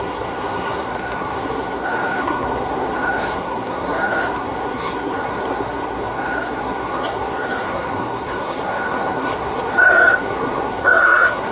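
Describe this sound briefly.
Steady rushing of wind across the lake and reeds.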